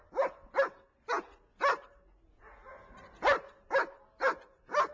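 A dog barking in short, regular barks about two a second: a run of five, a pause of about a second and a half, then four more.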